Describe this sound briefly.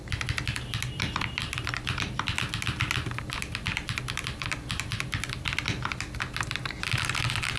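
Fopato F75 mechanical keyboard with TTC Neptune linear switches being typed on in a fast, continuous stream of keystrokes, with a light, clacky sound rather than a deep thock.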